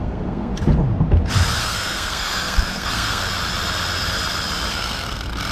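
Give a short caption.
Scattered clicks and clinks of tools.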